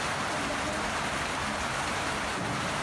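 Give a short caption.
Steady rain falling on leafy garden plants, an even hiss that does not change in strength.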